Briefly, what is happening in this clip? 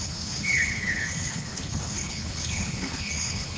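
Outdoor ambience: an insect chirping in a steady pulsing rhythm.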